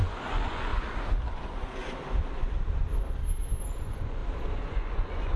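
Wind buffeting the microphone in an uneven low rumble, over street traffic and a car driving slowly nearby. A brief thin high whine sounds about halfway through.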